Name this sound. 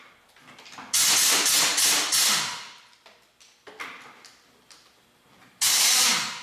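impact wrench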